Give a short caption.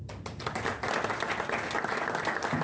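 Audience applauding.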